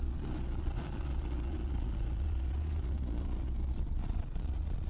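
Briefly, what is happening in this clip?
4BT Cummins four-cylinder turbo diesel running steadily while driving, heard loud and distorted from inside the uninsulated cab of a 1971 Dodge pickup.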